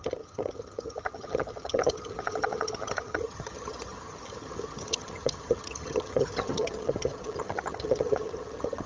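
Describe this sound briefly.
Underwater reef ambience: a dense crackle of small sharp clicks over bubbling, gurgling water, dropping out briefly a couple of times.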